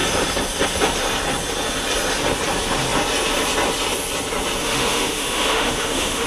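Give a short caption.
Gas torch flame hissing steadily as it heats the starter ring gear on an automatic-transmission flexplate so the ring expands.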